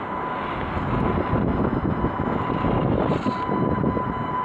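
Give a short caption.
Tamiya Wild Dagger RC truck's electric motor and gearbox whining as it drives over rough gravel and dirt.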